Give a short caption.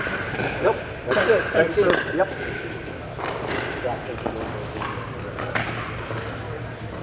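Pickleball rally on a hard indoor court: paddles hitting the plastic ball in sharp pops at irregular intervals, with ball bounces, in a large hall. Voices and hits from neighbouring courts run underneath.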